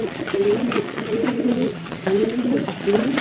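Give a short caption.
A loft of domestic gola pigeons cooing together: many overlapping, repeated rise-and-fall coos.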